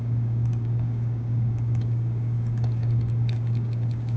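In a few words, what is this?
computer keyboard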